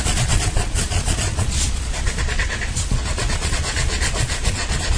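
Green colored pencil scratching on drawing paper in quick back-and-forth strokes, pressed hard to lay down darker shading, over a faint low hum.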